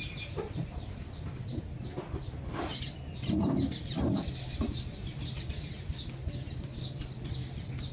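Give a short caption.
Birds chirping steadily in the background over a low, steady hum, with three short, louder calls or knocks.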